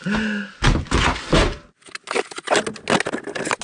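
Close handling noise: rustling and scraping with many quick clicks, the busiest part in the second half, after a short voiced sound from a person near the start.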